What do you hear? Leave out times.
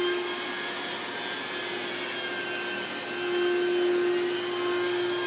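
Rotary carpet-extraction machine running with its vacuum on.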